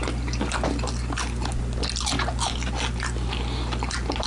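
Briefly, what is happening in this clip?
Close-miked chewing of crispy fried KFC chicken nuggets: irregular sharp crunches and crackles of the breading as it is bitten and chewed.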